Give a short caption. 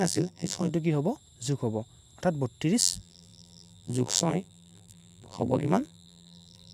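A man's voice speaking in short phrases over a steady high-pitched chirring of crickets.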